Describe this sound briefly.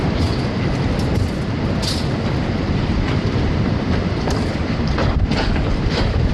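Steady wind blowing and rumbling across the microphone.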